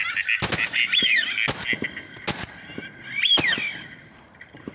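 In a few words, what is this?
ducks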